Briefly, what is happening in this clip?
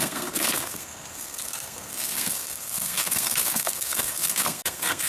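Bamboo being pulled down and hacked with a blade.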